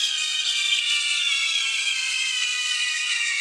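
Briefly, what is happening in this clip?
Whistling fireworks on a burning torito (fireworks bull frame): a loud, shrill, continuous whistle that glides slowly down in pitch, over a faint hiss of sparks.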